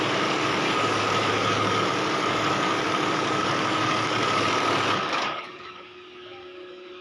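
Multi-head computerized embroidery machine running at speed: a loud, steady, dense machine noise from its needle heads, with a steady high whine. About five and a half seconds in, the sound drops abruptly to a much quieter steady hum.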